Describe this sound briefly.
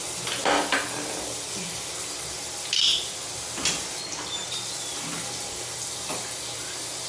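Bathroom sink tap running steadily, with a few short knocks and clicks of things being handled at the sink.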